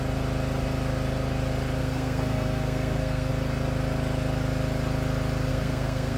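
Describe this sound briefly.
Small gasoline engine of a Split-fire 2265 log splitter running steadily at a constant speed.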